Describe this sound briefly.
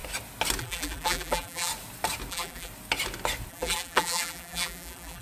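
Wooden spatula scraping and knocking against a wok in repeated strokes as egg and diced carrots are stir-fried, with food sizzling in the hot oil underneath.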